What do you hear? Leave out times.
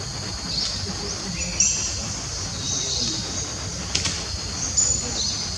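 Forest ambience.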